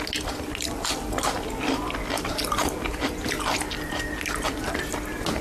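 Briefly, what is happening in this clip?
Eating rice and curry by hand: fingers squishing and mixing rice on a plate, with chewing, heard as scattered small irregular clicks and crackles.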